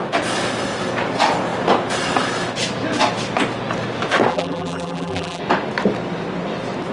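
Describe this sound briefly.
Bakery work sounds: irregular sharp clicks, taps and knocks of hand tools and dough being handled on a wooden workbench and metal trays, over a steady low hum of kitchen equipment.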